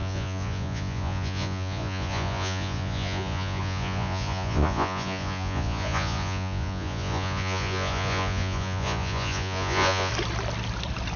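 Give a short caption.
Shallow seawater lapping and trickling over shoreline rocks, over a steady low rumble, with a few short knocks and scrapes scattered through.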